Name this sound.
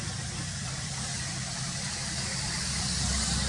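traffic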